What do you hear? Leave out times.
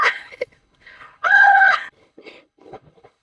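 A small child's voice.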